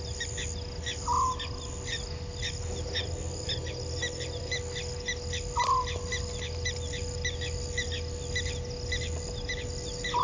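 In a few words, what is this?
night bird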